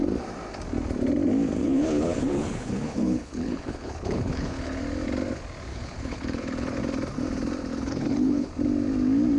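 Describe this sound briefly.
A 300cc two-stroke enduro motorcycle ridden at low speed over a rocky trail, its engine revving up and dropping back over and over as the throttle is worked. Short knocks and rattles from the bike over the stones.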